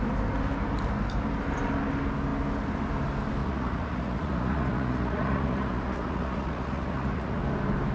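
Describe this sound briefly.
Steady drone of motor engines with a constant low hum over a wash of outdoor noise, unchanging throughout.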